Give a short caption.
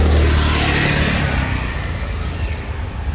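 A motor vehicle drives past.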